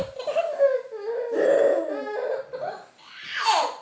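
A baby laughing in a string of high-pitched bouts, ending in a falling squeal.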